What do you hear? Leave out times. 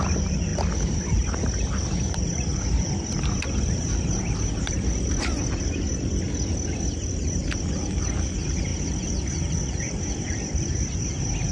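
A chorus of insects trilling steadily at a high pitch.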